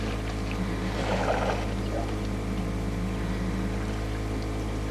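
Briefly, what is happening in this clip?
Steady low hum of an idling engine.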